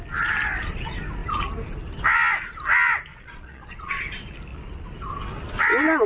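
Crows cawing a few times, the two clearest calls close together near the middle, over the steady low sound of water from a garden hose running onto soil.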